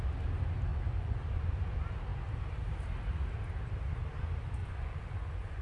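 Jet airliner's engines at takeoff power across the airfield: a steady, loud rushing roar with a heavy low rumble underneath.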